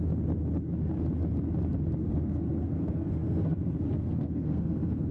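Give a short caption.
Steady cabin noise of a Boeing 737-800 in flight, heard from a window seat over the wing: a loud, even low rumble of its CFM56 jet engines and the airflow over the fuselage, with no changes.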